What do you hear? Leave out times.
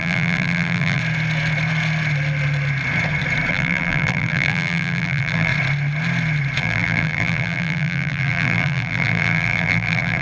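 Piranha off-road buggy's engine running under way, its pitch dipping and climbing again several times as the throttle is eased and reapplied, over a steady rush of wind and road noise.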